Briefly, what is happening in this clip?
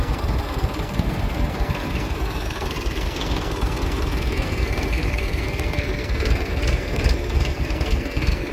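Mobile crane's diesel engine running steadily.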